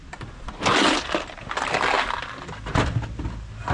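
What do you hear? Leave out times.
Irregular clicks, knocks and short rattles of items being handled in a van's storage racking.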